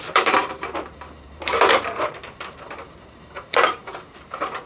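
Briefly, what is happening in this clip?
Wire cutters snipping the lead wires of a replacement fluorescent light ballast to length.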